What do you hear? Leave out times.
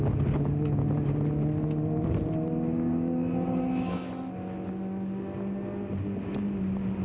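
Citroën Saxo VTS's four-cylinder petrol engine heard from inside the cabin at track speed.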